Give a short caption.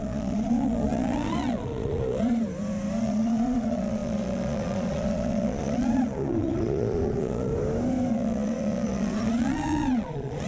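A 5-inch FPV freestyle quadcopter's TBS Silk brushless motors and three-blade props whine.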